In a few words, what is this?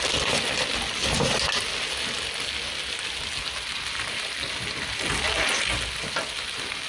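sizzling food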